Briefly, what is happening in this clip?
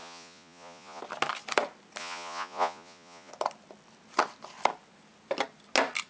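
Paper packaging being torn open and crumpled by hand, with a small cardboard box handled: scattered rustles, crinkles and light taps.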